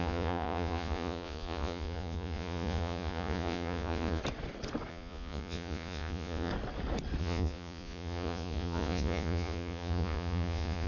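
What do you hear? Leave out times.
Wind buffeting the microphone of a rider-mounted camera on a descending mountain bike, over its tyres rolling across dry dirt and loose rocks, with scattered clicks and rattles from the bike.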